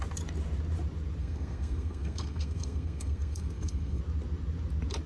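Light, scattered clicks and taps of fingers handling the needle plate and bobbin area parts of a Singer sewing machine, with a few quicker clicks near the end, over a steady low hum.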